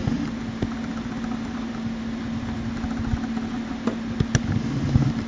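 Steady low machine hum at one pitch, with a few light clicks and soft low knocks in the second half.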